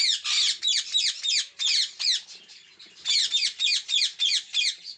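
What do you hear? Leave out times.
Ringneck parakeet chicks in a nest box calling.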